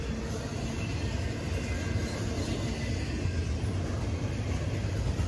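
Double-stack intermodal well cars of a freight train rolling past at speed: a steady, loud rumble of steel wheels on the rails, heaviest in the low end.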